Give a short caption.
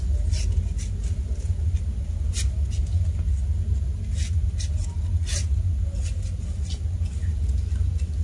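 Paracord being worked into a knot by hand: faint, scattered scratchy clicks and rustles as the cord slides through fingers and is pulled tight, over a steady low hum.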